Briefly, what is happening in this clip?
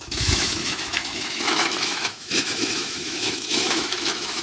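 Raw cashew nuts being poured out of a plastic bag onto a rusty perforated metal sheet, the bag crinkling and the nuts rattling onto the metal in irregular spills.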